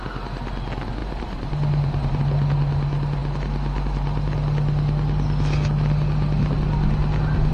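A motor running steadily as a low hum, growing louder about one and a half seconds in and then holding even.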